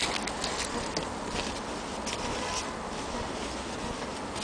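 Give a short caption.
Light handling noises.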